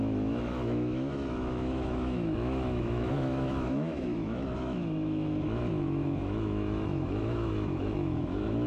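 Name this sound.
dirt bike engine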